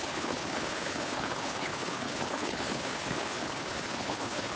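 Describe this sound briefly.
Steady, even rain falling on a yard's leafy plants.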